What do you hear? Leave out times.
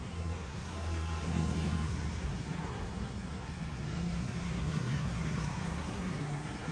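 Motor vehicle traffic noise.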